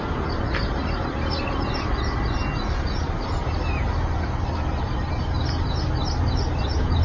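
Low, rumbling outdoor noise that grows stronger near the end, with small birds chirping in short twittering runs.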